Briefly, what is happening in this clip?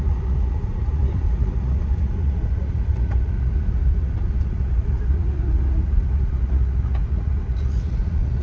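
Steady low rumble of a car driving on a dirt and gravel road, heard from inside the cabin: engine and tyre noise, with a few faint ticks scattered through it.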